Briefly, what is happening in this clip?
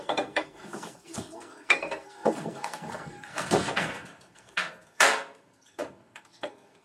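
Irregular sharp clacks and knocks of speaker magnets being handled against each other and a small CRT television's case and screen.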